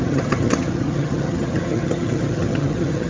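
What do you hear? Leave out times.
A few scattered clicks of laptop keys being pressed.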